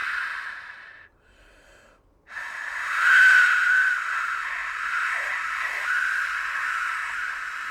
Soundscapes > Nature
Wind whistling. Simulated using an Acme Windmaster.